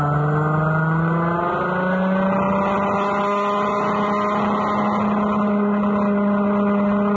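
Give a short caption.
Kart engine heard on board at racing speed.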